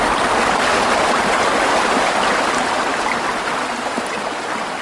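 White-water stream rushing over rock rapids: a steady hiss of running water that slowly fades.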